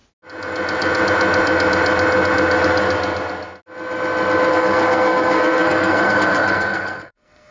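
Metal lathe running with a steady whine, its faceplate turning a clamped brass plate as the tool takes light cuts to form an arc. Heard as two stretches that each fade in and out, with a brief break near the middle.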